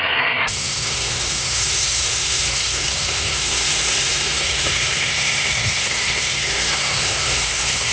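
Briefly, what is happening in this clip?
Beef burger patties sizzling steadily on the grate of a small Weber charcoal grill.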